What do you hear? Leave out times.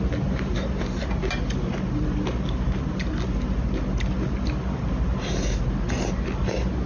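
Close-up eating of instant noodle soup: noodles slurped and chewed with wet mouth smacks, and wooden chopsticks and a spoon clicking against an enamel pan as the noodles are stirred and picked up.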